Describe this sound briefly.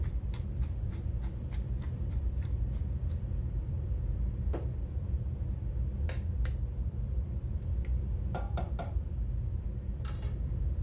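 Hand pepper mill being twisted.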